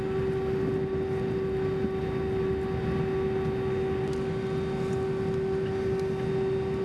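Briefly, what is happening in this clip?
Steady cabin noise inside an Airbus A319 on the ground: the engines running at low power under a constant high hum and a dense low rumble. Nothing rises or changes.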